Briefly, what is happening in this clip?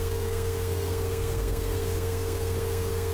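A faint, steady drone: one held mid-pitched tone over a low hum, unchanging throughout.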